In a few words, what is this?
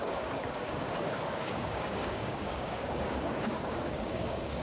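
wind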